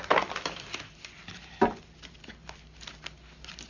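Tarot cards being handled and shuffled by hand: scattered soft clicks and rustles of card stock, with two louder knocks, one right at the start and a stronger one a little before halfway.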